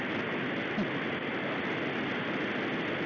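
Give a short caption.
River water rushing over shallow rapids, a steady, even noise.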